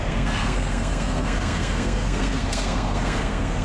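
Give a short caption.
Busy fish-market floor ambience: a steady low machine rumble under background voices, with a few sharp knocks and clatters.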